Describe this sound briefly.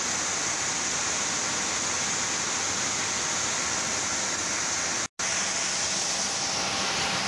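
Rice milling unit machinery running: a loud, steady rushing whir of the mill and its handling equipment.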